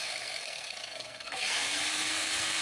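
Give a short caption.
Bare universal motor of a Philco All in One food processor, wired direct to bypass its safety interlock, running at top speed with a loud, high-pitched whirring.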